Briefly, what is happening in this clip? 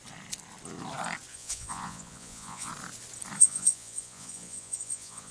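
Two dogs growling and grunting in play while tugging at a plush toy, in short irregular bursts.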